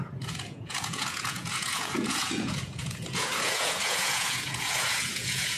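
Thin clear plastic bag crinkling as it is emptied and crumpled in the hands, loudest about four seconds in.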